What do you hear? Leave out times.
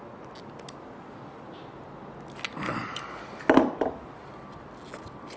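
Combination wrenches clicking and scraping against the brass lock nuts and studs of a screw compressor's electrical terminal plate as a terminal nut is worked loose. Scattered small metal ticks.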